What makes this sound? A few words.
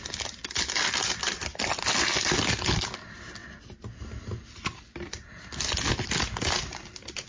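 card pack wrapper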